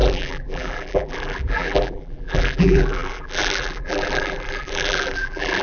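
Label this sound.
breathing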